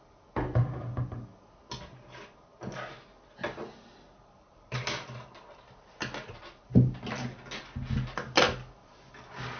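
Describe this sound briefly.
Plastic K'nex rods and connectors clicking and clattering as they are handled, snapped together and set down on a wooden tabletop.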